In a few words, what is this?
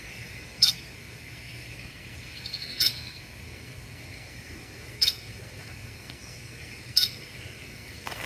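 bird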